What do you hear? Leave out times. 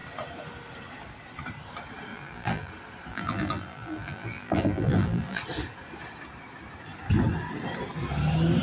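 Mack LR garbage truck with a Heil automated side-loader body working a curbside pickup. The engine runs low under a string of loud clanks and knocks from the lifting arm and trash cart.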